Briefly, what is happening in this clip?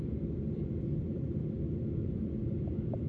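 Steady low drone of a jet airliner's cabin in flight: engine and airflow noise heard from a window seat beside the engine.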